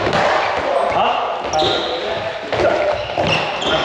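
Handballs being thrown, striking and bouncing on a wooden sports-hall floor: several sharp impacts about a second apart, echoing in the hall, with short high squeaks between them.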